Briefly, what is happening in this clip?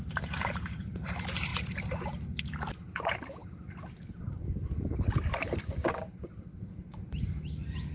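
Shallow pond water splashing and sloshing as hands and a small boat work through water weeds, with scattered knocks, under a steady low hum.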